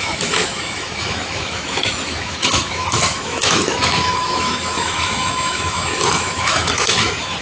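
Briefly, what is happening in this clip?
Keys being tapped on a Lenovo B490 laptop keyboard.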